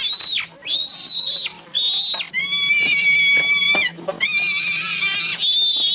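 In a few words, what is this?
child screaming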